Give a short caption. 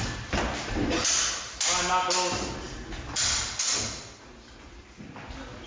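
Longsword sparring in a large hall.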